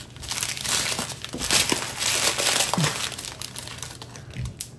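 Small plastic bag of diamond painting drills crinkling as it is handled, the crinkling dying down after about three and a half seconds to a few light ticks.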